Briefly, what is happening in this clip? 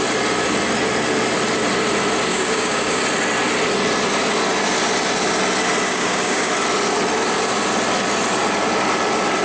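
Kubota B7500 HST tractor's three-cylinder diesel engine running steadily at a constant speed.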